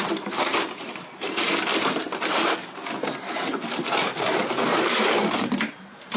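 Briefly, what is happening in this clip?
An empty plastic milk jug being dragged, chewed and knocked about on concrete paving by terrier puppies.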